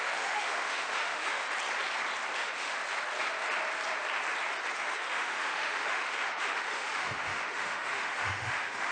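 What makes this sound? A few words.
applause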